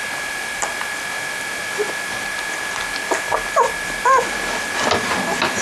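Very young vizsla puppies giving a few short, thin squeaks and whimpers around the middle, one rising and falling, with a couple of soft clicks from them shifting. A steady faint high whine sits underneath.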